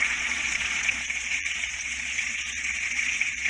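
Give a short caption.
Breaded tomato slices deep-frying in hot oil: a steady sizzle and bubbling.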